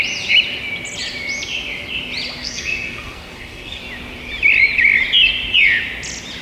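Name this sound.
bird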